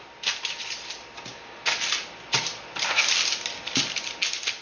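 Parchment paper crackling and rustling on a metal sheet pan as frozen cookie dough balls are set down on it, with several irregular light taps and crinkles.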